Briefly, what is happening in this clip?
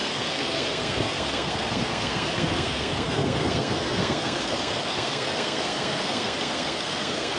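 Heavy rain from a summer squall pouring steadily onto a paved square, an even hiss without a break.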